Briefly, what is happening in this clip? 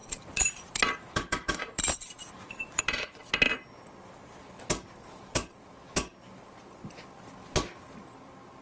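Hammer tapping a hand-made coil-spring-steel cold chisel, cutting leaf-vein lines into a cold steel handle on the anvil.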